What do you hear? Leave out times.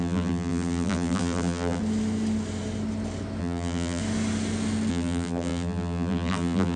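Hydraulic excavator's diesel engine running steadily with a low, even hum as the bucket digs and dumps sand, with scattered sharp knocks and clanks.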